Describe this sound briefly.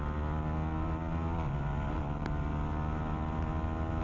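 Sport motorcycle with a loud exhaust, ridden hard: the engine note climbs again and again through the gears and drops back between shifts and roll-offs.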